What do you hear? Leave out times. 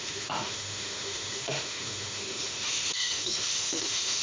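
Spices and green onion frying in a little oil in a pan: a steady sizzle while a spoon stirs, knocking against the pan a few times.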